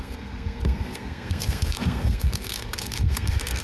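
Light clicks and soft taps of Magic: The Gathering trading cards being handled and set down on a table, then a foil booster-pack wrapper being picked up and handled, its rustle and clicks getting busier from about one and a half seconds in.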